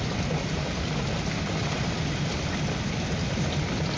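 Heavy rain pouring down steadily.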